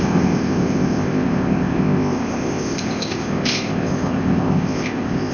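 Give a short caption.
A steady low rumbling hum, with a few short hisses of a spray paint can being sprayed onto a wall.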